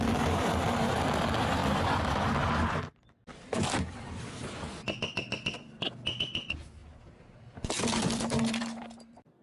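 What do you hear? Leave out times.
A car tyre rolling slowly over small brittle objects such as dry pasta and nuts, crushing them with crunching, cracking and popping. The sound comes as several short clips cut together, each starting and stopping suddenly.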